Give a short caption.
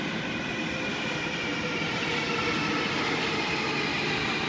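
Third-generation Athens Metro electric train approaching through the tunnel and slowing into the station. A low rumble grows louder as it nears, with a whine in several tones that falls steadily in pitch as it brakes.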